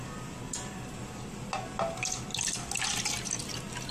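Plastic oil separator cup knocking lightly against a plastic bowl a few times, then rib braising liquid pouring and dripping into the cup, with a quick run of small splashes and drips about two seconds in.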